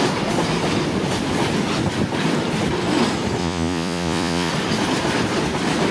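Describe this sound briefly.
A train's cars rolling past at speed, wheels clattering over the rail joints.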